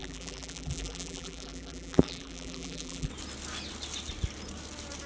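Insects buzzing steadily, with a few sharp taps; the loudest tap comes about two seconds in.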